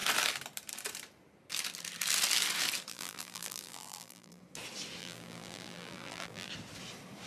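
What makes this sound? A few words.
plastic wrapper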